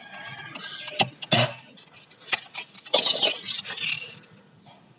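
Spring-powered pump-action airsoft shotgun being fired and worked: a sharp shot about one and a half seconds in, then metallic clacks of the pump being racked about three seconds in.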